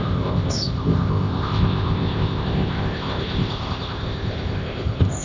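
Railway carriage running along the track at speed, heard from inside the coach as a steady loud rumble of wheels and running gear. A brief high squeak comes about a second in and another near the end.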